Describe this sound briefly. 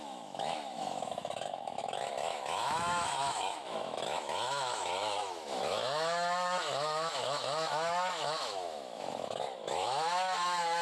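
Stihl MS381 two-stroke chainsaw cutting a felled tree trunk, its engine revving up and dropping back over and over. In two longer stretches the engine pitch wavers quickly up and down.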